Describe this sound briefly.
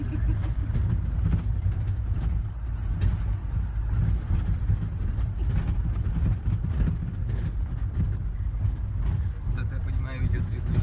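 Loud low rumble and rattling inside a passenger vehicle's cabin as it drives along a rough dirt track, with knocks and jolts throughout.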